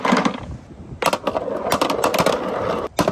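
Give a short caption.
A big ball rolls down a wooden pegboard marble-run slope and splashes into a tub of water.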